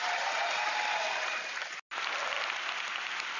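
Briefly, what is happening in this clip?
Applause: many hands clapping in a dense, steady patter.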